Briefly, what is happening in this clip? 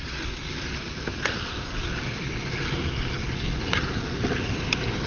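A low, steady rumble.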